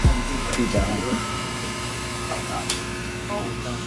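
Electric hair clippers running with a steady buzz while haircuts are being given, with a brief sharp click about three seconds in.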